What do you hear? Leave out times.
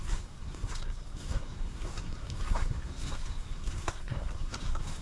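Footsteps of hikers walking on a trail of dry fallen leaves and rock: an irregular run of crackling, rustling steps over a steady low rumble.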